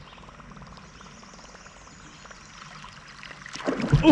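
Whopper Plopper topwater lure being reeled across the river surface, its spinning tail making a faint, steady gurgling trickle. Near the end a smallmouth bass strikes it with a loud, sudden splash, followed at once by a man's excited yell.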